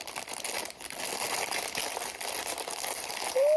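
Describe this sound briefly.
Wrapping paper crinkling and tearing as a present is unwrapped by hand.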